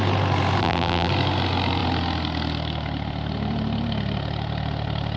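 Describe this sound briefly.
Diesel tractor engine running steadily under load as it pulls a tiller through flooded paddy mud.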